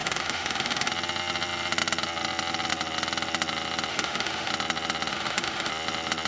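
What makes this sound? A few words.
RC car engine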